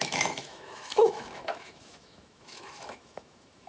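A short exclaimed 'ooh' from a woman, then a few faint light clicks from a felt-tip marker pen being handled.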